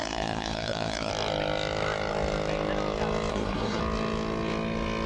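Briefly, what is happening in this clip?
The engine of a giant-scale radio-controlled Stinson model plane, running steadily.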